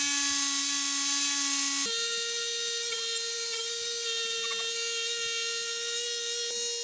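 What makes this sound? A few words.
jigsaw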